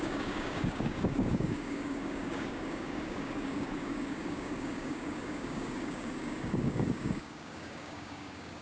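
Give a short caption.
Steady engine drone and road noise heard from inside a moving car.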